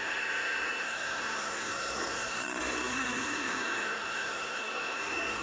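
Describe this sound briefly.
Freya 90 radio-controlled model helicopter in flight, its glow engine and rotors running with a high whine. The engine's pitch dips and comes back up again and again as it manoeuvres.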